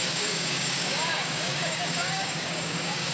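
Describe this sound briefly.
Helicopter turbine engines running steadily: an even, unchanging engine noise with no build-up or let-down, under faint, indistinct voices.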